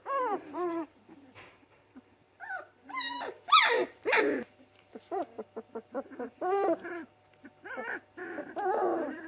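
Weimaraner puppies whining and yelping in a string of short rising-and-falling cries, with two louder, harsher calls about three to four seconds in and a rougher, growly call near the end. The puppies are crying from hunger.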